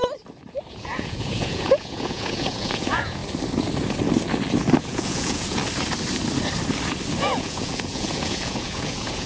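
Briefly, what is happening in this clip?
A sled sliding down a snowy slope.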